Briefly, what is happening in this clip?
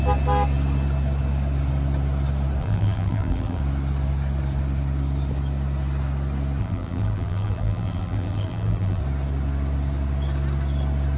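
Ride-on miniature train in motion: a steady low drone from the locomotive, with wheel and track noise.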